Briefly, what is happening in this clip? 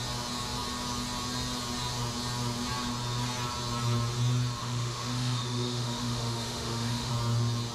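Dual-action orbital sander running on a car's quarter panel, sanding body filler and primer. It makes a steady hum with a hissing rasp on top, and the loudness wavers as the sander is pressed and moved over the panel.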